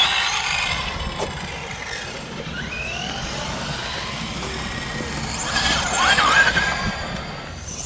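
Radio-controlled cars' brushless electric motors whining, the pitch rising and falling as the throttle is worked, over a steady hiss of tyres and wind. It is loudest about six to seven seconds in.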